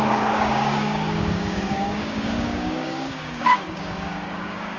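Honda S2000 and Honda CRX launching side by side from a standing start, the end of a tyre squeal at the very start, then both engines revving hard and fading as the cars pull away. A short sharp chirp comes about three and a half seconds in.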